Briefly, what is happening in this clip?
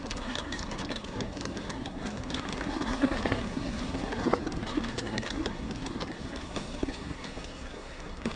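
Mountain bike rolling along a dirt singletrack strewn with leaves: a steady rumble of tyres on the ground with frequent sharp clicks and rattles from the bike.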